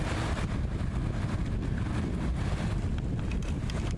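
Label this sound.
engine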